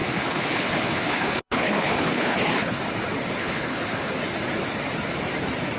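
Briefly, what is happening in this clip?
The Mumlava river's waterfall and rapids rushing over granite cascades, a steady roar of white water.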